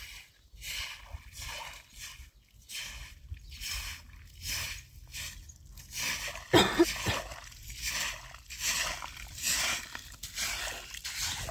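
Bundled straw broom sweeping water and mud along a wet path, in brisk scratchy strokes about two a second, one stroke about six and a half seconds in louder than the rest.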